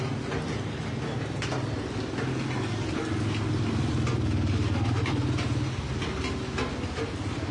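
Whole pig turning on a rotisserie spit over charcoal: a low steady hum, a little louder in the middle, with scattered small crackles and ticks.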